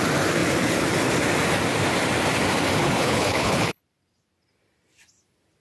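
Muddy floodwater overflowing from a dam rushes fast over rocks in a narrow channel: a loud, steady rush of water. It cuts off abruptly about four seconds in, leaving near silence.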